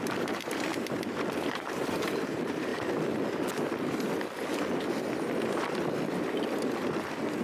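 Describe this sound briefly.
Mountain bike riding over a dirt forest trail, picked up by a camera mounted on the bike: steady noise of the tyres rolling and air rushing past, broken by frequent irregular clicks and rattles as the bike jolts over the bumpy ground.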